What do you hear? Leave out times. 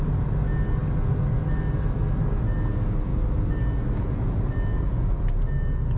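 Cabin road and wind noise in a Skoda Kushaq at about 130 km/h, a steady low rumble.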